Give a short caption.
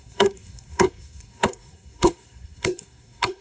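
Work Tuff Gear Puzon Wilderness Bowie 7, a 7-inch SK85 steel Bowie knife, chopping into a green branch on a log.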